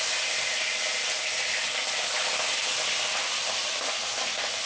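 Rui (rohu) fish pieces frying in hot mustard oil in a kadai: a steady, loud sizzle.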